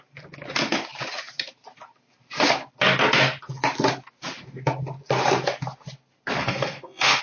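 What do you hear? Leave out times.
Handling of a cardboard trading-card box and the metal tin inside it.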